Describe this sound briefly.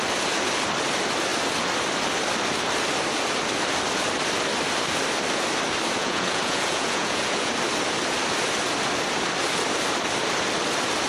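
Steady, even rushing noise with no change in level and no separate events.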